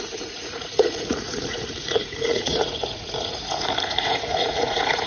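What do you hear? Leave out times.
Broth pouring in a thin stream from a stainless steel pot through a plastic funnel and nut bag into a glass mason jar: a faint trickle and fill.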